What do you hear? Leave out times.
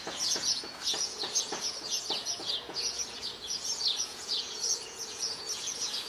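Birds chirping continuously in quick, high-pitched calls.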